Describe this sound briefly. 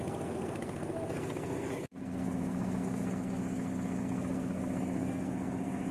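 Fishing boat's engine running steadily underway, a loud even drone.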